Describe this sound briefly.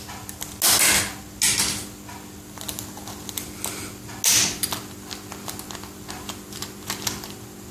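Alexandrine parakeet chewing a plastic pen apart with its beak: a run of small clicks and crunches.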